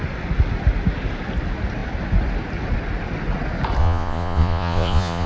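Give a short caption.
Outdoor riverside ambience: a steady hiss of moving water and air, with irregular low gusts of wind buffeting the microphone.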